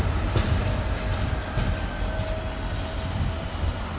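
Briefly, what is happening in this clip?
SNCF BB 67000-series diesel locomotive moving off, its diesel engine's low drone fading steadily as it draws away.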